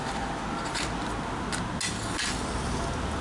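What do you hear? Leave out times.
Small hard objects being handled and set down on a lab bench.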